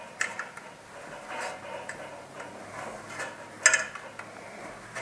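Irregular light knocks and clicks of hands and shoes on a metal ladder during a climb down, the sharpest knock about three and a half seconds in.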